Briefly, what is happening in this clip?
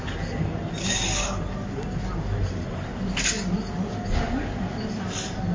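Four short, spread-out scraping sounds over faint distant voices in an open square.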